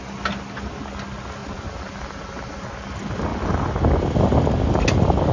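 Cat 308 mini excavator's diesel engine running steadily, then getting louder about three seconds in as it works harder. Two sharp knocks, about half a second and five seconds in.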